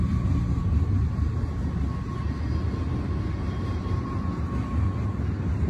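Double-stack intermodal freight train's well cars rolling past: a heavy, steady low rumble of wheels on rail, with a thin, steady high whine above it.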